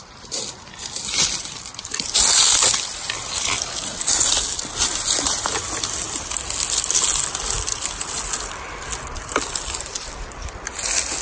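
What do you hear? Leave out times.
Dry leaf litter and twigs rustling and crackling in irregular bursts as someone moves and kneels on the forest floor.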